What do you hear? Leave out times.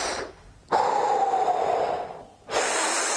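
A man breathing deeply and forcefully through the mouth: three long, hissing breaths with short pauses between them. He is inhaling against the resistance of his hands pressed hard on his lower ribs, a strength exercise for the inspiratory muscles.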